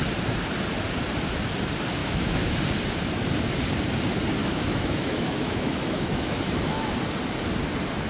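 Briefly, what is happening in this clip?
Ocean surf breaking on a rocky shore, a steady rush of waves, with wind buffeting the microphone.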